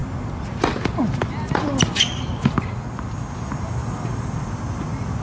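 Tennis ball bounced on a hard court before a serve: one sharp bounce about half a second in, then several lighter knocks over the next two seconds.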